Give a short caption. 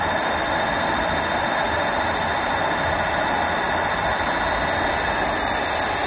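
Direct-drive brushless front hub motor spinning a 20-inch wheel.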